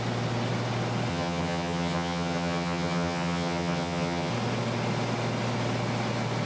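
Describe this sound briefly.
Light aircraft's piston engine and propeller droning steadily in cruise flight, heard from inside the cabin, with a constant low hum.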